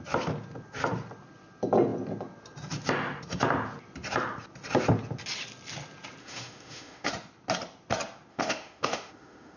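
Chef's knife cutting through peeled raw potatoes and knocking on a wooden cutting board, in uneven strokes about one or two a second. Near the end comes a quicker run of about six sharp clicks or knocks.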